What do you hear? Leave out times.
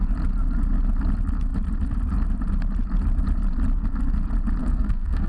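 Steady wind buffeting and road rumble on the microphone of a camera mounted on a road bike riding at speed, with a few sharp clicks and rattles scattered through it.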